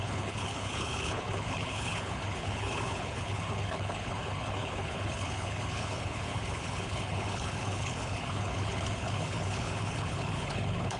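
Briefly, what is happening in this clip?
Wood lathe motor humming steadily while a hand-held turning chisel cuts into the spinning wood, a scraping hiss of shavings that swells and fades as the tool is worked.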